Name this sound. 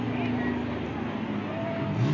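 car engine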